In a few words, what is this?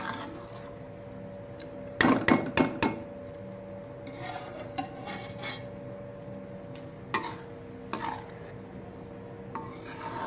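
ladle stirring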